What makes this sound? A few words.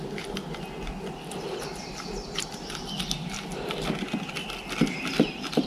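fork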